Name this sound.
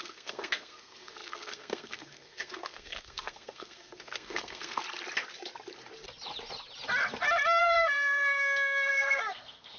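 rooster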